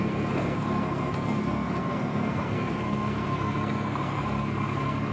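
New Holland 3510 35 hp tractor's diesel engine running steadily under load as it pulls a 10-foot rotavator through the soil in first low gear, with a steady high whine over the engine note. Under this load the engine pulls down about 150 RPM.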